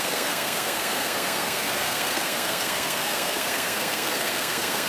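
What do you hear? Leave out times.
Steady rush of a swollen, muddy mountain river in flood after days of heavy rain, an even hiss that doesn't let up.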